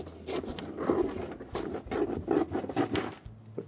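A pen scribbling a signature on a sheet of paper laid on a cardboard box, in quick, irregular scratchy strokes.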